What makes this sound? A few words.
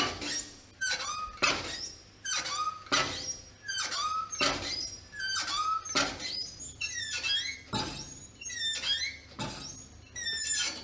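door hinge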